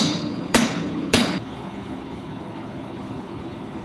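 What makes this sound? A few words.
hammer on anvil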